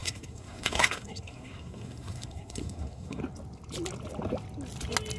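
Live catfish flopping and wriggling on wet mud: wet slaps, squelches and drips, with a sharper slap about a second in and another near the end.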